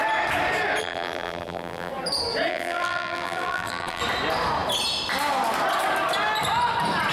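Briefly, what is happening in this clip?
A basketball being dribbled on a gym court, with voices of players and spectators echoing in a large hall.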